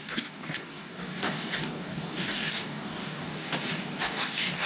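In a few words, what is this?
footsteps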